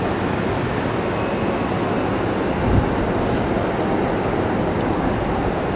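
Steady noise of a Metro-North electric multiple-unit commuter train running away along the tracks, with one low thump a little over two and a half seconds in.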